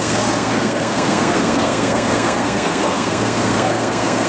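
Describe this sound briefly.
Steady loud hiss and rumble of a Kobe Municipal Subway 6000-series train standing at an underground platform, with a low hum throughout.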